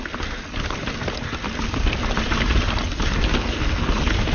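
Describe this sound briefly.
Mountain bike riding down a rough, rocky trail: tyres rattling over stones, with frequent irregular knocks and clatter from the bike and a steady low rumble.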